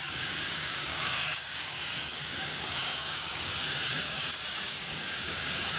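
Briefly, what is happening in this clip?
Steam locomotive hissing out steam right beside a moving coach, loud and steady.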